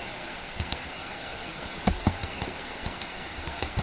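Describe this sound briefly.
Scattered, irregular clicks and taps of a computer mouse and keyboard in use, over a steady faint background hiss.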